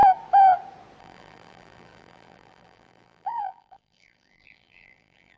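Morepork (ruru) owl calling at night: a two-note hoot, the notes about half a second apart, near the start, then a single hoot about three seconds later.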